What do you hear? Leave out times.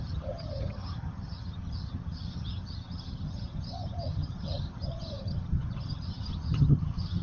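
A dove cooing, two short phrases of low, arched coos, over continuous rapid high-pitched chirping.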